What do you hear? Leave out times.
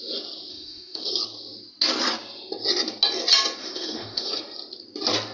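A spoon stirring and scraping chicken around a metal pot, with repeated sharp clinks against the pot, over the steady hiss of the chicken frying in oil and cream.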